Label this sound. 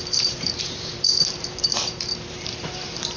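puppy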